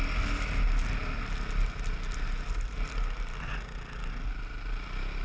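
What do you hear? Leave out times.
Dirt bike engine running as it rides through deep snow, its revs rising and falling, over a steady deep rumble.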